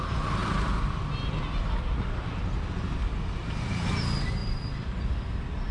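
Steady wind and road rumble on the microphone of a moving bicycle, with two vehicles passing, about half a second in and again about four seconds in.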